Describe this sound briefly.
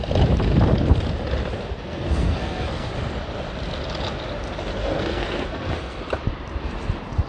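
Street ambience with passing traffic and wind on the microphone.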